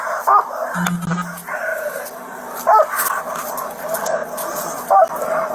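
Police K-9 dog barking three times, a couple of seconds apart.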